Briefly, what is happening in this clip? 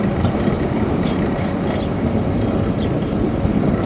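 An articulated tram rolls past at close range.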